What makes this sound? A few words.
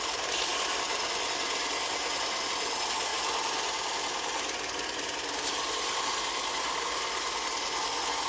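power tool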